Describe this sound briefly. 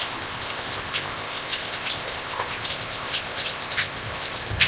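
Heavy rain falling steadily.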